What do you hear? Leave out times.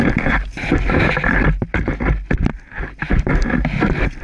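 Irregular crunching and sliding footsteps through wet, slushy spring snow, with knocks and rubbing against the camera.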